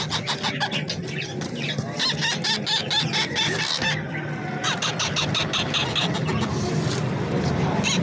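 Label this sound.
parrot chick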